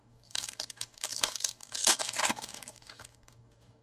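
Hockey-card pack wrapper crinkling and tearing as it is opened by hand, a dense run of crackly rustling lasting about two and a half seconds.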